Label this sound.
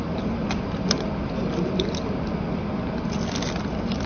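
snack packet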